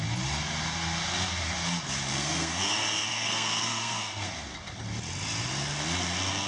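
Rock crawler buggy's engine revving up and falling back again and again as it works its way up a rock ledge.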